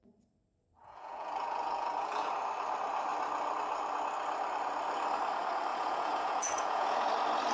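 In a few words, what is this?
tractor engine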